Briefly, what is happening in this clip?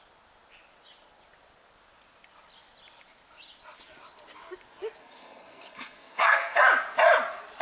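Rough Collie barking during play.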